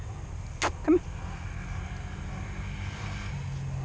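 Steady low outdoor rumble on a body-worn camera's microphone. About a second in it is broken by one sharp, brief sound and then a single short spoken word.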